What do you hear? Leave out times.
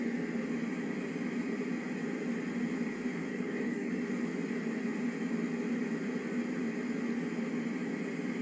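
White noise machine running: a steady, unchanging whoosh of noise.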